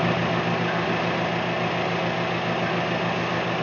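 Steady low hum with an even hiss, unchanging throughout: the background room tone of an apartment, such as an appliance or air-conditioning hum.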